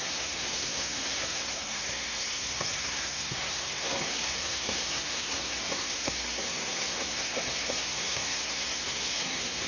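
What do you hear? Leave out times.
Vertical band sawmill running and ripping a log lengthwise: a steady, even hiss of the blade through the wood that holds the same level throughout.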